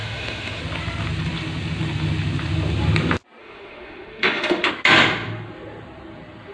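Food cooking in a frying pan on a gas stove: a steady hiss with a low hum that cuts off abruptly a little over halfway. After the cut come a few sharp knocks of a metal spatula against the pan and a louder rush that dies away over about half a second.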